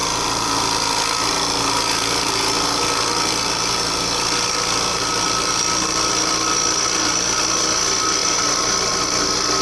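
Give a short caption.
Wood lathe running with a turning tool against the spinning wood.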